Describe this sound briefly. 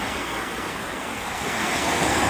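Small waves breaking at the shoreline and washing up the sand.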